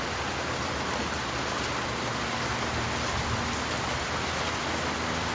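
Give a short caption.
Steady rain falling and pattering on surfaces, an even hiss.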